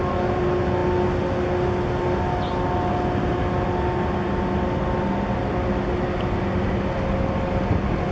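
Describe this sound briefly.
Steady machinery hum of the passing 400 m container ship HMM Stockholm: a low, even drone with several steady tones that swell and fade over a constant rushing noise.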